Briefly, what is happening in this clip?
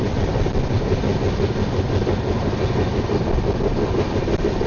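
Express passenger train running at speed, heard loud from the moving coach with the camera held outside: a dense rush of wheel-on-rail rumble and wind.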